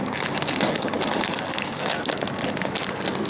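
Clear plastic bag crinkling as the squishy toy sealed inside it is squeezed and handled: a dense run of quick crackles, loudest in the middle.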